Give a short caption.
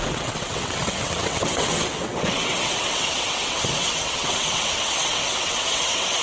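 Weco Gunpowder Barrels ground fountain spraying sparks.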